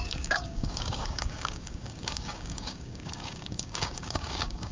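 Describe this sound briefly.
A hand kneading thick palm-fruit pulp batter in a stainless steel bowl: irregular wet squelches and squishes as the fingers work the batter against the steel.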